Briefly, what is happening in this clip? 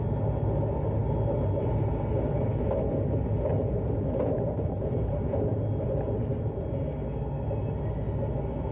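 JR East E259 series Narita Express electric train running at speed: a steady rumble of the wheels on the rails.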